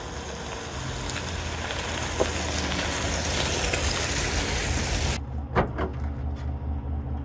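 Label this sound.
pickup truck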